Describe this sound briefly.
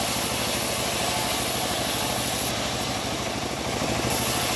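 Homemade bandsaw mill running steadily with a low, even drone, its blade sawing through teak as boards are fed through, the sound swelling a little as each cut goes on.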